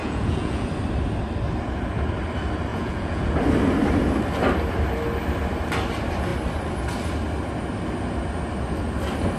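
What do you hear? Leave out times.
Long-reach demolition excavator working on a concrete building: the machine's engine runs steadily under irregular crunching and clattering of breaking concrete and debris.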